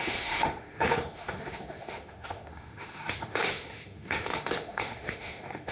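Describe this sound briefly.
A sheet of paper being folded and handled.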